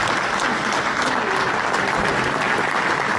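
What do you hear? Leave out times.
A large theatre audience giving a standing ovation: dense, steady applause from hundreds of hands in a big hall.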